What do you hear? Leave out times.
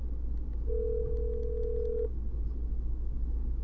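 Telephone ringback tone on an outgoing call.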